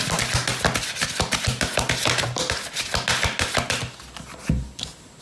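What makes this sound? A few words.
playing cards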